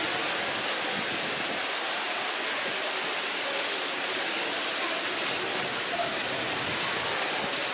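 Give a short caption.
Ornamental pool fountains splashing: several water jets and a spray fountain falling back into the pool in a steady, unbroken rush.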